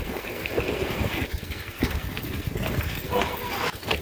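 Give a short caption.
Mountain bike descending a dirt trail: wind buffeting the camera's microphone over the rattle and knocking of the tyres and frame on rough ground.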